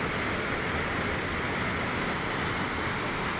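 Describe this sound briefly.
Waterfall cascading over rock into a churning pool at close range: a steady, unbroken rush of white water.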